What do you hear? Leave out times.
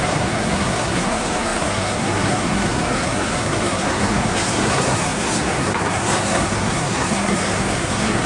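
Steady hiss and hum of a commercial kitchen with gas burners lit under frying pans, as pulled beef cooks.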